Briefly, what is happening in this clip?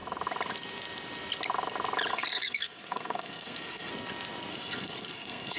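Bacon frying in a skillet, its fat crackling, spitting and popping in quick irregular crackles, over a faint steady high whine.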